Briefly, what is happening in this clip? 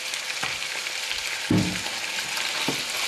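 Ground beef and sliced mushrooms sizzling as they fry in a frying pan, stirred with a wooden spatula. A few knocks of the spatula against the pan.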